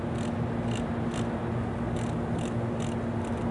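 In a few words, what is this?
rotary switch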